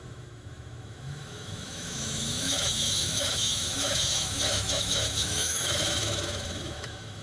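Turbocharged Rover V8 of a Land Rover Discovery 1 pulling under load. The turbo spools up with a rising whistle and hiss, then flutters in a run of sharp chuffs. The engine note climbs, is loudest about five and a half seconds in, then drops back to a steady low running.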